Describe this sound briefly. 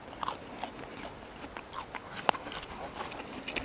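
A person biting into and chewing a crusty pan-fried bread roll: a run of irregular crisp crunching clicks.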